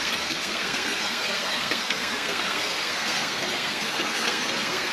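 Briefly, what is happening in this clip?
Heavy rain falling steadily, a dense, even hiss of drops that does not let up.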